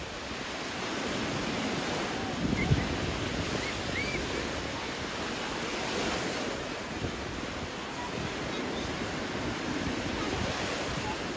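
Small waves breaking and washing up over a sandy shore, a steady rushing noise that swells and eases.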